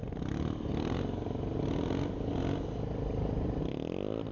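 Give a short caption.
Sport quad (ATV) engine running hard, revving up and down again and again through the gears.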